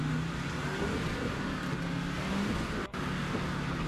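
Land Rover Discovery's diesel engine revving under load as the 4x4 crawls at a steep rock step, its pitch rising and falling a little.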